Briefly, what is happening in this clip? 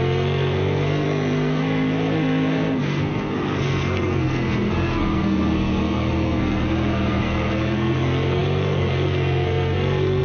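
IMCA stock car's V8 engine running hard at racing speed, heard from inside the cockpit.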